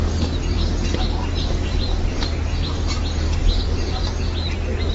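Small birds chirping, short calls repeating about twice a second, over a steady low outdoor rumble.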